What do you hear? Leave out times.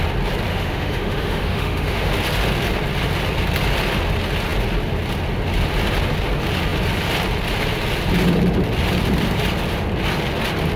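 Heavy rain beating steadily on a car's roof and windshield, heard from inside the cabin, over a low rumble of tyres on the wet highway.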